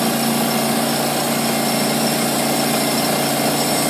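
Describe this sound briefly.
The gas engine of a Norwood LumberMate Pro MX34 portable bandsaw mill runs at a steady speed while its blade cuts through a log.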